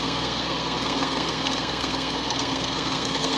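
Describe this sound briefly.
Concrete mixer truck's diesel engine running steadily as the truck discharges wet concrete down its chute, with hoes and shovels scraping through the concrete.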